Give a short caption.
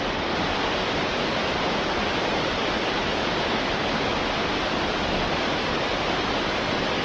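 Water of a cascading waterfall rushing steadily over rocks, an even rush with no change.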